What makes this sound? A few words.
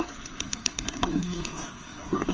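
clicks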